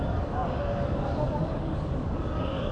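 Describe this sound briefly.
Underground metro station ambience: a steady low rumble and hum, with people's voices in the background.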